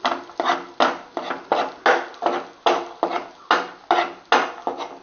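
A wooden spatula stirring chopped garlic in melted butter in a nonstick frying pan, scraping and knocking against the pan about three or four times a second.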